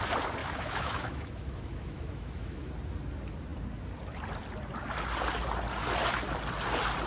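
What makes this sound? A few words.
wading footsteps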